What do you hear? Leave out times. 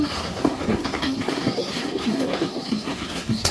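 Serbian Highflyer pigeons cooing, with a busy run of short, high repeated chirps and scattered clicks and scuffles.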